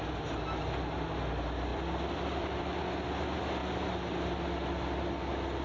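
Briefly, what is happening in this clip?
Caterpillar crawler bulldozer's diesel engine running steadily, a loud low drone with a steady hum.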